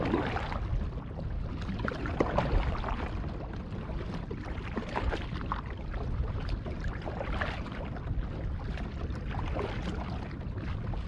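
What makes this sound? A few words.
kayak paddle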